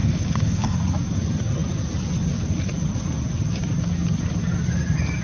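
Steady, high-pitched insect drone over a low, steady rumble, with a few faint clicks and a couple of short, faint chirps.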